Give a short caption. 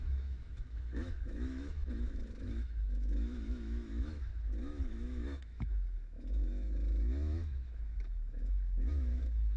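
Enduro motorcycle engine being ridden hard on a dirt trail, its pitch rising and falling over and over as the rider opens and closes the throttle, with a steady low rumble underneath.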